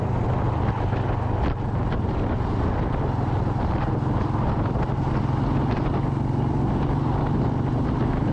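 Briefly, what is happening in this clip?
Royal Enfield Meteor 350's single-cylinder engine running at a steady road cruise, with wind noise on the microphone.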